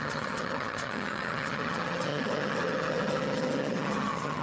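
Heavy truck's diesel engine pulling a low-loader trailer past, the engine note rising and getting louder for a couple of seconds, then easing off near the end.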